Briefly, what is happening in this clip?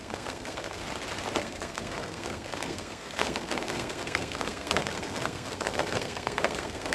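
Steady rain falling.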